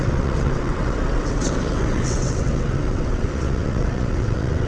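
Motorcycle engine running steadily at road speed while riding, under a steady rush of wind and road noise.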